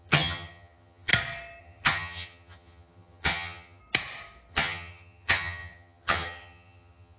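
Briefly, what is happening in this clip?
A hammer striking a log set in a steel kindling splitter to split firewood: about nine sharp blows in quick succession, each with a short metallic ring.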